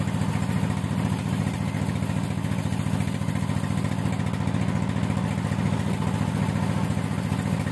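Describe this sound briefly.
Large vertical band sawmill running with a steady drone as a long plank is fed through the blade and ripped lengthwise.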